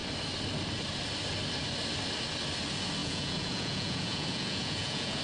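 Steady rumble and hiss of a 1943 Davenport-built steam locomotive, as heard from its cab, with no clear beat of exhaust beats.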